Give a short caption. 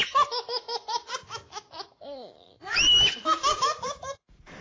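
High-pitched laughter: a shrill squeal.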